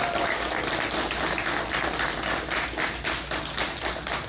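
A small group of people, about a dozen, applauding: many hands clapping quickly and out of step, thinning a little near the end.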